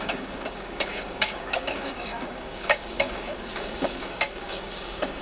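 Food frying in a hot pan with a steady sizzle, broken by irregular sharp clicks and scrapes of a utensil against the pan.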